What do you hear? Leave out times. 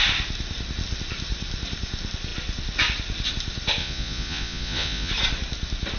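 Tuna steak searing on a gas grill and vegetables frying in a sauté pan, a steady sizzle over the low rumble of the burners, with a few louder bursts of sizzling and pan clatter.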